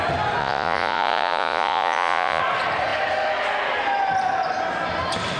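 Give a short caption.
Voices of players and spectators echoing in a gym hall, with sharp smacks of volleyball hits and a few short, high sneaker squeaks on the hardwood court.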